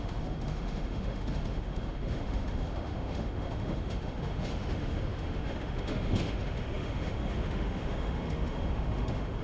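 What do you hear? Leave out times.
City street traffic rumble, steady and heavy in the low end.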